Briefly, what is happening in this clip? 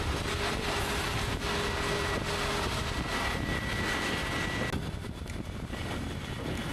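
Riding on a motorbike on a wet road: wind rushing over the microphone mixed with engine, tyre and traffic noise.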